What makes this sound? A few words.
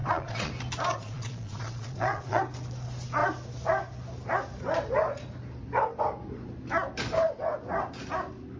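dog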